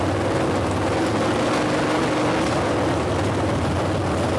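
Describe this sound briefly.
512 cubic inch big block Mopar V8 running on an engine run stand through open headers with no mufflers, in its first run after the build, steady and loud.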